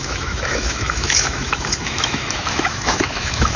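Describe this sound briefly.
Pot-bellied pigs eating scattered produce, with faint, irregular crunching and chomping sounds.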